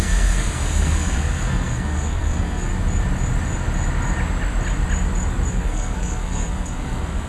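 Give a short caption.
Steady low outdoor rumble with faint insect chirping.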